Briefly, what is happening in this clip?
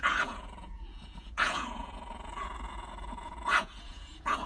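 Two Shiba Inus snarling and growling at each other.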